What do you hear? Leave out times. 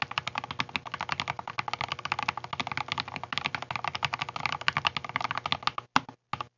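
Mechanical keyboard being typed on.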